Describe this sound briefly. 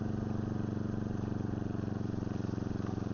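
Honda CB500X's parallel-twin engine running steadily as the motorcycle rides along.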